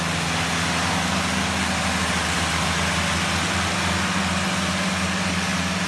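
Several diesel tractor engines running together at a steady, loud drone while the tractors pull a stuck, fully loaded trolley.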